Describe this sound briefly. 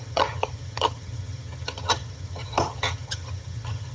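Scissors snipping into black photo card: a run of short, irregular snips.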